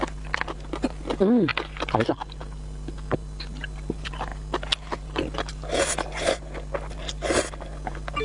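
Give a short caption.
Close-miked eating sounds: noodles slurped from a paper cup and chewed, with wet mouth clicks and breaths coming in bursts.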